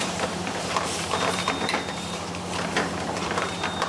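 Steel ladle scraping and knocking against a steel frying pan while stirring a thick pasta sauce with vegetables: a quick, irregular run of clicks and scrapes over a steady low hum.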